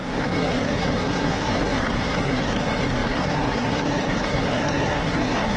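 Vauxhall Z12XEP 1.2-litre four-cylinder 16-valve petrol engine idling steadily. Its top end is rattling "like an old sewing machine", which the owner puts down to worn camshafts and hydraulic tappets.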